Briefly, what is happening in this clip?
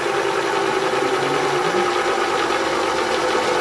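Bridgeport vertical milling machine running steadily.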